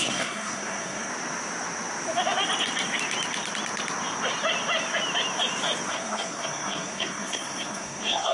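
Laughing monkey toy giving its chattering, screeching laugh: a short burst at the very start, then a rapid string of short, high yelps from about two seconds in.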